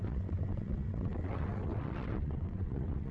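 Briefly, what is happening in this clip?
Motorcycle engine running at steady speed while riding, under heavy wind buffeting on the microphone.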